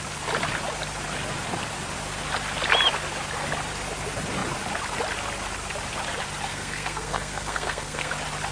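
Water lapping and splashing in small irregular strokes, over a steady low hum, with a single short high chirp about three seconds in.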